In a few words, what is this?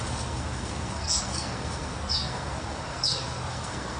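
bird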